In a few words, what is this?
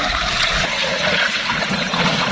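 water pouring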